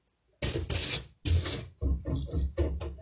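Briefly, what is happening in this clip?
Snow being cleared off a car windscreen, heard from inside the car: quick scraping and knocking strokes on the glass, in spells with short pauses between them.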